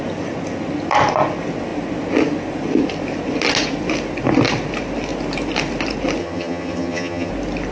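Close-up bite into a chocolate chip cookie shot with crunchy rainbow sprinkles: a sharp double crunch about a second in, then chewing with a string of smaller crunches that thin out by about two-thirds of the way through.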